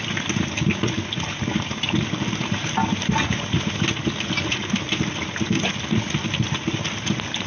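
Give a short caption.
Masala pitha patties deep-frying in hot oil in an iron kadai.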